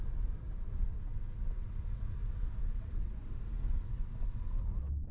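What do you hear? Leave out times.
Nissan Patrol's 5.6-litre petrol V8 heard from inside the cabin while driving: a steady low engine and road rumble.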